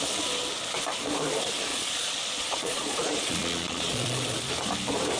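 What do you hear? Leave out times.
A metal ladle scrapes and stirs onions frying in oil in an aluminium pot.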